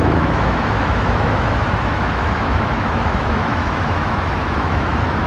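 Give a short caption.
Steady road traffic noise: a continuous wash of sound with a low hum underneath.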